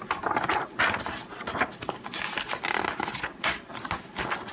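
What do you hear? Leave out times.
Plastic wrapping crinkling and paper card stock rustling as they are handled.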